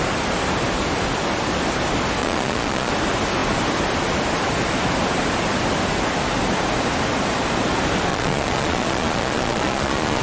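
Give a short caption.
Steady rushing water, an even unbroken hiss and roar with no changes.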